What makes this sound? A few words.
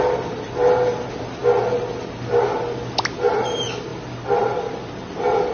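dog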